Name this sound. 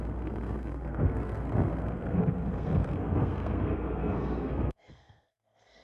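water tap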